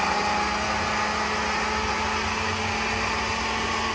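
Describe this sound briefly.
Countertop blender motor spinning up and running while puréeing tomatoes, garlic, herbs and olive oil.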